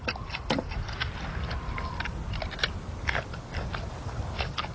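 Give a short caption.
Giant panda crunching and chewing a raw carrot.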